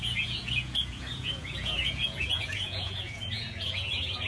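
Many caged red-whiskered bulbuls singing at once: a dense chorus of overlapping, rapid chirps and warbles with no gap, over a low steady rumble.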